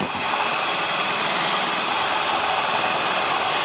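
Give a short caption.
Electric hand mixer beating butter and xylitol in a stainless steel bowl.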